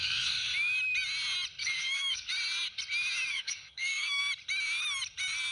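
Recorded bird distress calls broadcast from the loudspeaker of an 'Ahuyentador Digital' bird-scaring unit, repeated about twice a second as short harsh cries. The panic cries of problem species are played to drive birds away from the airfield.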